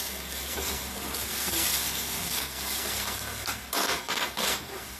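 Cardboard box being opened by hand: faint rustling of handling, then three short, loud rips of tape and cardboard flaps being pulled open about four seconds in.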